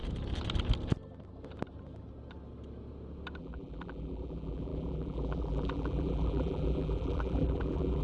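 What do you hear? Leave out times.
Motorcycle engine running while riding along a road.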